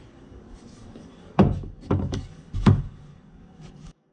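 Four sharp knocks and clacks of hard leftover building materials being handled and set down, about one and a half seconds in, with the sound cutting off suddenly near the end.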